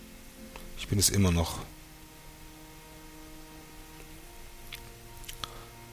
Pias Geschichte - P.s Geschichte